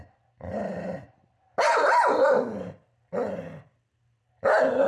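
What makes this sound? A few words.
dog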